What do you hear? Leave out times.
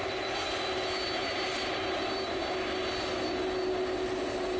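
Jet airliner engines running loud and steady: a broad rush of exhaust noise with several high, steady whining tones on top.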